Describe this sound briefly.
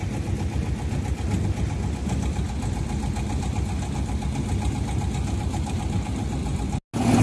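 Boat engine running steadily.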